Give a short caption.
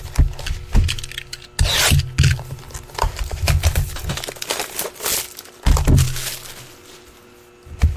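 A trading-card box being opened by hand, with the foil packs handled: wrappers crinkle, cardboard and wrap tear, and there are scattered clicks.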